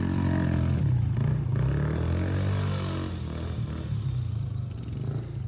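ATV engine running close by, its pitch rising and falling with the throttle, then fading as the quad rides off into the distance.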